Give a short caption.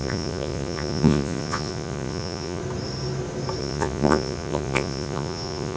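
Wooden spoon working thick haleem in an aluminium pot.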